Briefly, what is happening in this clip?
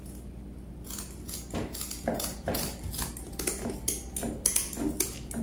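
Metal kitchen utensils clicking and clinking.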